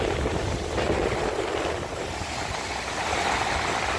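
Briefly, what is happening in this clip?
Wind blowing over the microphone.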